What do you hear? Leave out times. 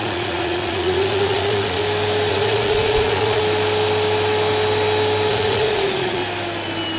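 Canister vacuum cleaner running and drawing air through a homemade cyclone separator.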